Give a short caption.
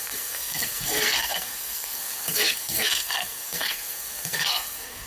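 Pounded garlic frying in a lot of oil, sizzling while it is stirred, with about eight short scrapes of a utensil against the pan.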